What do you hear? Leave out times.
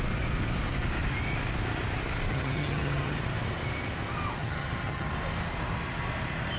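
Street traffic ambience: motorbikes and a car passing on a wide road, a steady low rumble throughout.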